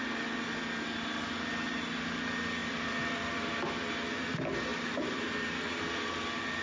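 Plastic Yale battery pack set down on a wooden tabletop: three light knocks close together about halfway through, the middle one the loudest, over a steady background hum and hiss.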